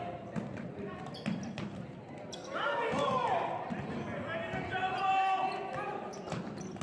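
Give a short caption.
A basketball bouncing on a hardwood gym floor, with a sharp knock now and then, under the echoing voices of players and spectators in the gym.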